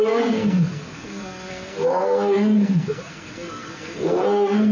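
Female Amur tiger roaring: three loud, drawn-out calls about two seconds apart, each about a second long, rising and then falling in pitch.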